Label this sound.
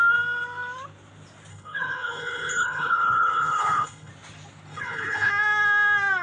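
animal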